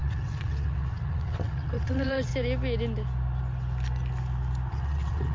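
A steady low hum runs under everything. A person's voice speaks briefly at the start and again for about a second, a little over one and a half seconds in.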